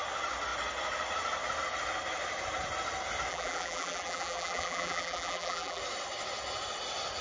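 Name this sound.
steam locomotive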